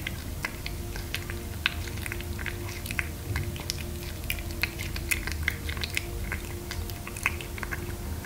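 A cat chewing a piece of raw chicken: faint, irregular wet clicks of chewing that stop about a second before the end.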